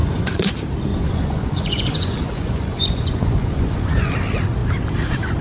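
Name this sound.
fishing rod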